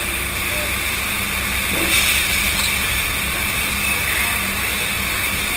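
Kawasaki W650 air-cooled parallel-twin motorcycle engine running steadily on the move, a low rumble under a hiss of wind and road noise.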